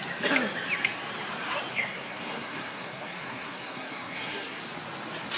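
Steady rushing hiss with a few sharp clicks, about half a second in and again near the end, and two short falling chirps.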